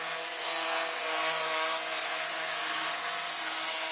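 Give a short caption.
Cart-mounted industrial electric pressure washer running, its motor and pump giving a steady hum under the loud hiss of the high-pressure water jet blasting marine growth off a fibreglass boat hull.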